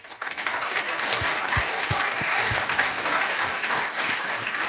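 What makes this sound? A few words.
applause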